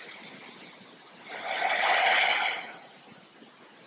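A single audible breath from a person lying resting on a yoga mat, lasting about a second and a half near the middle, with faint room tone around it.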